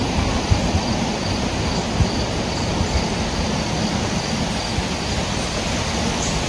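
Woodland ambience: faint insect chirps repeating evenly over a steady low background rumble.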